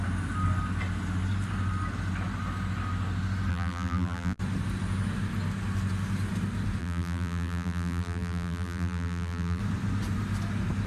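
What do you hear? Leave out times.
Heavy demolition machinery running steadily at a low, even hum, with a backup alarm beeping on and off over the first two-thirds or so.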